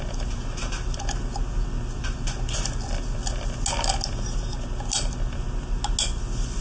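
Light clicks and taps of a check spring retainer being pressed down and turned into the brass body of a Watts 800M4 pressure vacuum breaker, with two sharper clicks about five and six seconds in. A steady low hum runs underneath.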